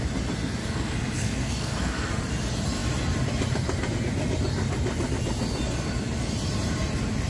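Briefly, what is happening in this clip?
Norfolk Southern freight train cars rolling past, a steady loud rumble and clatter of steel wheels on the rails.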